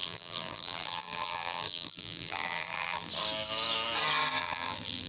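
Domestic geese honking, several drawn-out calls one after another.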